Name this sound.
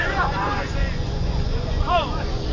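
shouting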